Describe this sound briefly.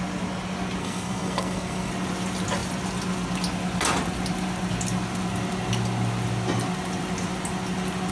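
Metal tongs clinking and scraping in a stainless steel bowl as a liquid is stirred.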